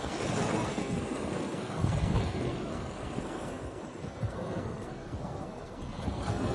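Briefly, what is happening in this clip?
Sea washing in the shallows with wind buffeting the microphone.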